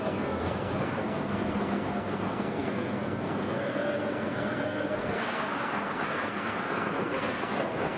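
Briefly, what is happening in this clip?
Indoor ice-rink game sound during youth hockey: spectators talking and calling out, with sharp clacks of sticks and puck and skates on the ice, over a steady low hum.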